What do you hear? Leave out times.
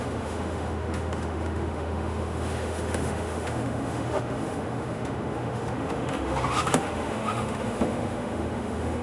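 Screws being threaded by hand into metal retaining clips on a plastic splash shield, giving a few scattered light clicks and scrapes over a steady low hum.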